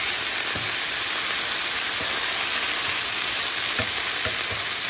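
Cut green beans sizzling in hot oil in a frying pan while they are stirred: a steady frying hiss with a few light knocks of the stirring utensil.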